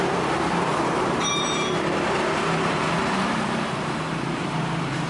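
A motor vehicle engine running in the background, swelling slightly and then easing off, with a brief high tone about one and a half seconds in.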